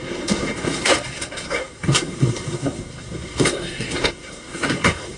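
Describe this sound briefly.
Scattered knocks, clicks and rustling from someone climbing and moving among stored clutter in the rafters.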